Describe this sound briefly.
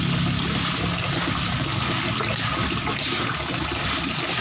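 Hands mixing wet chopped herbs, spring onion and tomato with pounded spice paste in a bowl: a steady wet rustling and squishing, with a few sharper crackles.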